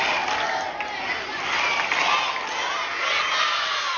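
A crowd of schoolchildren cheering and shouting together, many voices at once.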